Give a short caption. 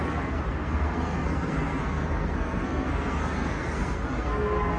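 Steady street traffic noise with a low rumble.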